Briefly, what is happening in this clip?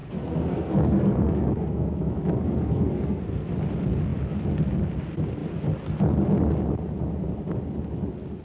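Heavy storm surf breaking against rocks.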